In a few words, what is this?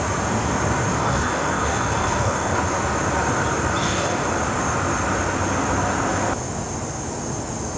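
insects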